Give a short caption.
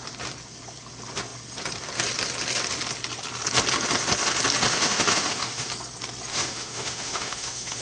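Cornmeal-coated catfish fillets frying in hot grease in a skillet: a steady sizzle full of small popping crackles.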